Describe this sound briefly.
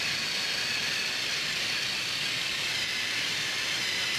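Motorized Thomas & Friends toy trains running on plastic track: a steady high whir of small battery-powered motors and gears, with the rolling of their wagons and coaches.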